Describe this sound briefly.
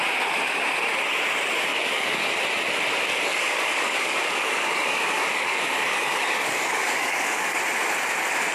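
Shallow river rushing over rocks in rapids: a steady, even rush of water.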